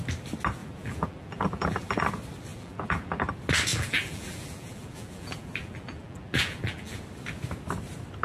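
Flat stones clacking and scraping against one another as they are set by hand into a dry-stone wall: irregular sharp knocks, some louder than others.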